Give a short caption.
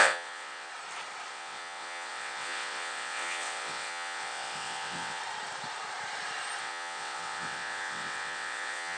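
Steam locomotive getting under way.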